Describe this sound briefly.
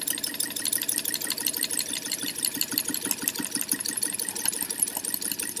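Homemade 3D-printed brushed DC motor running on battery power, its armature spinning with a rapid, steady clicking from the commutator and brushes.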